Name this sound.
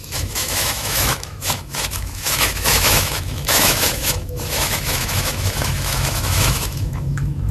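plastic bag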